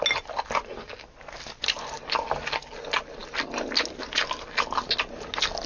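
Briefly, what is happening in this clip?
Close-miked eating of spicy mutton curry with rice: chewing and biting with many sharp, wet mouth clicks throughout.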